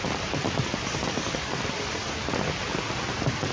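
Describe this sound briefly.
Steady rain falling on forest leaves, a dense even hiss of many small drop impacts.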